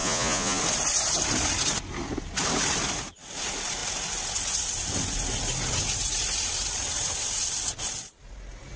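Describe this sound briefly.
Pressure washer jet spraying onto a Bajaj Chetak scooter's body.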